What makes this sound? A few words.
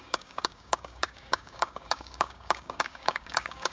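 clapping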